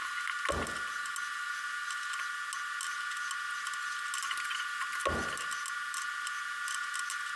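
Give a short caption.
Small clicks and rustles of hands braiding a thin cord into a three-strand hat band, over a steady high hum.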